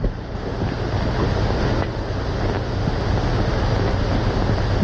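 Steady hiss over a low hum, with no distinct sound event: the background noise of an old optical film soundtrack.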